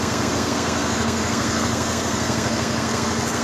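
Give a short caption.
Steady drone of small-engine machinery running at constant speed while a hot-wedge welder crawls along an HDPE geomembrane seam.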